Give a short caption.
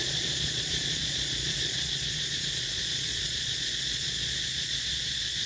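Steady, high-pitched chorus of insects trilling continuously.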